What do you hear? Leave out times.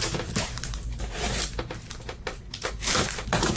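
Cardboard shipping case being opened by hand: flaps pulled and torn open, with rustling and scraping as the sealed boxes inside are slid out. Scattered sharp knocks as the boxes bump the case and each other.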